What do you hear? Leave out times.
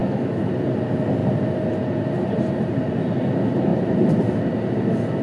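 Steady running noise inside the passenger cabin of a JR East E2-series Shinkansen travelling on its line: a continuous rumble of wheels, rails and air, with a faint hum coming and going on top.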